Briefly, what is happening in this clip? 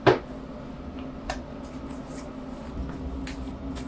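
Bakery work noise: a few separate clinks and knocks of tools and pans.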